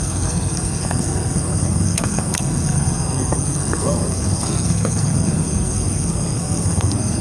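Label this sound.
insects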